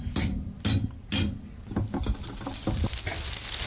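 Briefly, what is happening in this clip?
Cleaver chopping onion and mushrooms on a thick round wooden chopping block: scattered sharp knocks.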